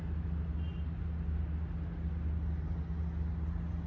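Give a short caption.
Steady low mechanical drone and rumble, like distant engines, with no single event standing out.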